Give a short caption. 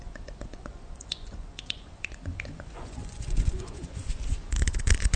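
Close-miked ASMR handling sounds: scattered small clicks and taps.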